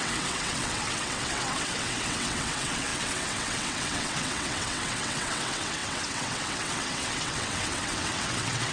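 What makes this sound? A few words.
hail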